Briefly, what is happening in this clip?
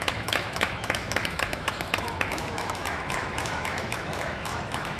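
Table tennis balls clicking off paddles and tables.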